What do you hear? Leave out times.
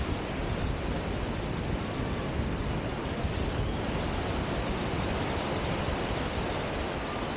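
Ocean surf washing onto a sandy beach, a steady rushing noise, mixed with wind buffeting the microphone.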